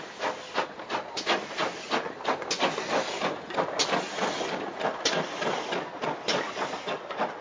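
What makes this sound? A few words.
steam locomotive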